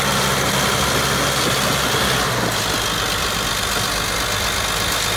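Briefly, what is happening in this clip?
Caterpillar D6-series crawler bulldozer's diesel engine running steadily.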